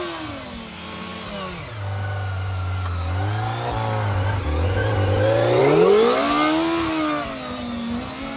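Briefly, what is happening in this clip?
Kawasaki Ninja ZX-25R's inline-four engine revving under load on a steep dirt climb.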